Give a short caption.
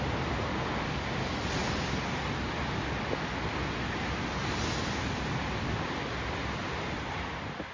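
Tokaido Shinkansen train passing through a station at high speed.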